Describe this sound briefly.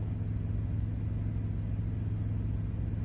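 Steady low drone of an idling truck engine heard inside the cab, with a few light clicks and taps from a jar being handled and opened.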